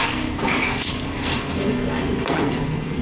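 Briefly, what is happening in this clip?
Aluminium foil being pulled off its roll, torn against the box's cutting edge and crinkled as the sheet is laid flat: several short crinkling rustles.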